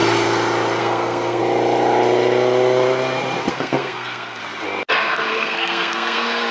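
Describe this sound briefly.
Rally cars, among them Subaru Impreza WRX STI hatchbacks with turbocharged flat-four engines, driving past one after another. The engines rev hard and drop in pitch through gear changes and corners, over tyre noise. There are three passes.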